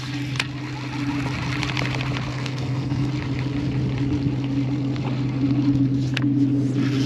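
Steady hum of a small electric motor on a bass boat, with a few sharp clicks now and then.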